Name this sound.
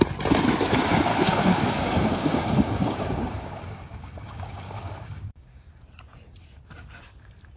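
dog splashing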